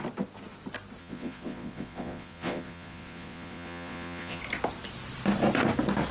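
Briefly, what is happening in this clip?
Small clicks, squelches and drips from a syringe pushing water into a pop pop boat engine's copper tube.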